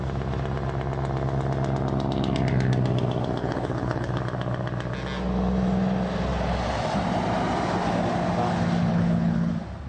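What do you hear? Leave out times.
Heavy diesel trucks passing one after another at a steady speed, their engines running with a low steady note, and tyres hissing on the wet road.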